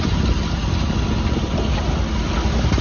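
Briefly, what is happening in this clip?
Motorboat engine running steadily, heard as a low rumble from the launch that is pacing the rowing shell, mixed with wind buffeting the microphone.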